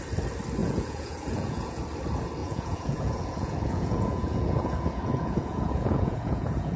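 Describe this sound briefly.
Small tractor's diesel engine running steadily under load as it pulls a plow through the soil.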